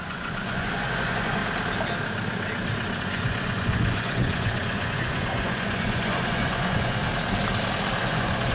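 Land Rover Defender pickup's engine running steadily at idle.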